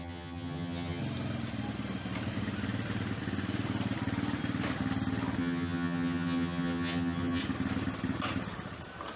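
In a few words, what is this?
engine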